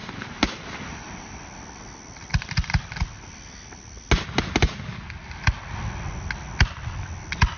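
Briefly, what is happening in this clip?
Fireworks display: aerial shells and rockets going off in an irregular string of sharp bangs, some coming close together.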